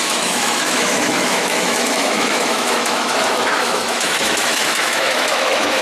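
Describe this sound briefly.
1930s Lionel 249E tinplate toy steam locomotive running on O-gauge track at about 9 volts: a steady whir of its motor and gears with wheels clattering on the rails.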